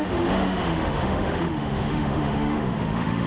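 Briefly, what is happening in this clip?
Motocross bike engine heard from on board, revving up and dropping off again and again as the rider accelerates, shifts and backs off around a dirt track, over steady wind rush.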